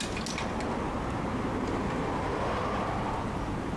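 A few sharp clicks in the first half-second as the stopped motorcycle is handled, then a faint rushing sound that swells and fades over a couple of seconds, like a vehicle passing by. The single-cylinder engine is not running.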